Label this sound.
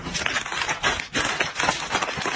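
plastic bag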